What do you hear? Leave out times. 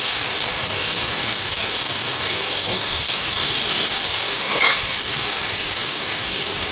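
Potato and aubergine pieces sizzling in hot oil and masala in a non-stick saucepan, a steady hiss.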